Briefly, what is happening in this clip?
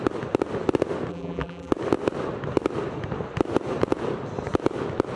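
JW417-CB Show of Fireworks multi-shot firework battery firing shot after shot in rapid succession.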